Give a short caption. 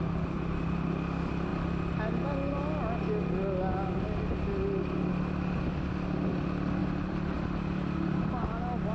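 Small motorcycle engine running steadily at cruising speed, heard from the rider's seat with wind and road noise. The engine's pitch holds nearly level, with a few small shifts.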